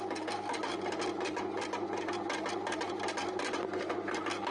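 Electric dough kneader running, its motor humming steadily while the kneading paddle turns a finished ball of dough in the metal pan, with rapid, irregular knocking as the dough slaps against the pan.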